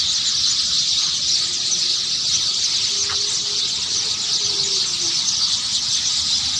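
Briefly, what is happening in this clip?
A steady, shrill, high-pitched animal chorus from the tree canopy, dense and unbroken, with no separate calls standing out.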